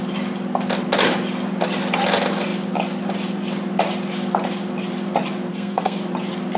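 A spoon stirring red chilies and asafoetida roasting in a pan: irregular taps and scrapes against the pan, heaviest about a second in, with a steady low hum underneath.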